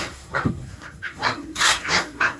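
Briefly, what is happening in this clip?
Chickens clucking in a coop while a shovel digs into packed old bedding and manure on the floor, making repeated short scrapes and knocks.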